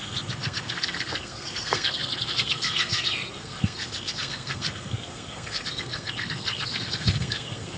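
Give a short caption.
Many small birds chirping and twittering in a continuous, dense chorus.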